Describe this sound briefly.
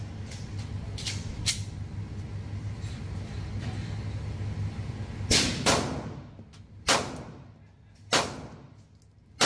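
PSA Dagger 9mm pistol fired in slow single shots at an indoor range.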